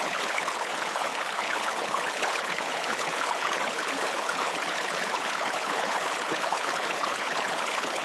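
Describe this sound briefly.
Creek water flowing steadily over stones: an even, unbroken rush and splash of running water, light and without a deep rumble.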